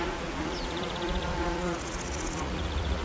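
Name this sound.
flying insect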